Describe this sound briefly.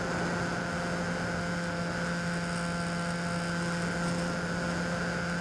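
Bixler 2's electric pusher motor and propeller droning steadily in flight, picked up by a camera on the plane's nose.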